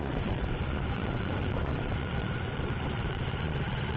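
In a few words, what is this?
motorcycle engine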